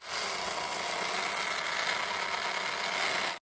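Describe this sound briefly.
A small electric motor running with a dense, steady buzz, cut off abruptly many times in quick succession.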